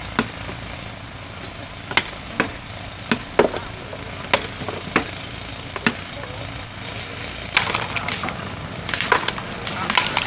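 Hammers striking black stone by hand: sharp clinks with a short ringing, one blow every half second to second and a half as sledgehammers split large boulders. From about nine seconds in, the blows come quicker and lighter as a hand hammer breaks the stone into chips.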